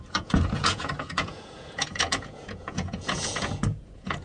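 Irregular small clicks and knocks of a well pump's start and run capacitors being handled and pushed back into place in the control box.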